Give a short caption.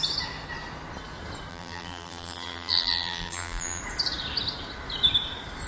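Several birds chirping and singing: short high chirps and whistles of varied pitch, some sweeping up or down, overlapping one another over a steady faint hiss.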